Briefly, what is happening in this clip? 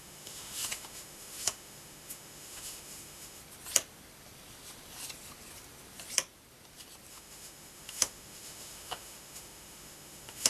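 Printed cardboard trivia cards being flipped off a stack one at a time.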